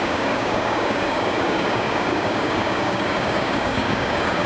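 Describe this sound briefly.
Freight train of enclosed double-deck car-transporter wagons rolling past at speed.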